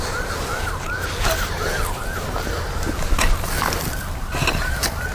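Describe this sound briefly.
Pickaxe knocking and scraping in loose soil as earth is pulled back into a hole, with scattered thuds of dirt.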